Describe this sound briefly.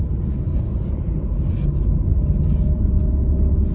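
Steady low rumble of a car's engine and tyres, heard from inside the cabin while driving slowly in queued traffic.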